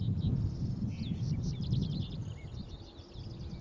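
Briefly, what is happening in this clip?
Small birds chirping and calling.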